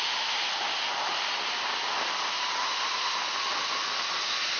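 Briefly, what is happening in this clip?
AHP AlphaCUT 60 plasma cutter, running at 50 amps on 75 psi air, cutting quarter-inch steel plate.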